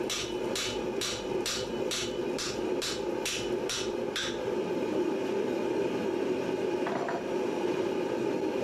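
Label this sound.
hammer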